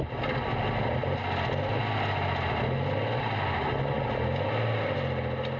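Pulling tractor's engine running at low revs with the tractor standing still, heard close to its twin open exhaust stacks; the pitch stays low and wavers only slightly.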